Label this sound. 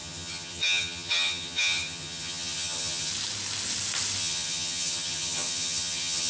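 frying food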